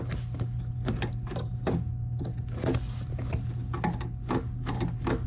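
2001 Honda Civic's floor-mounted trunk and fuel-door release lever being worked up and down on its new cable, giving a run of light, uneven plastic-and-metal clicks over a steady low hum; the downward, fuel-door pull is a little crunchy.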